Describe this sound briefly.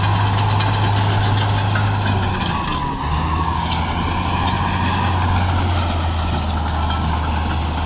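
Bulldozer's diesel engine working under load.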